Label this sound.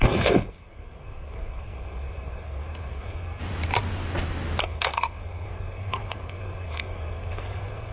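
rifle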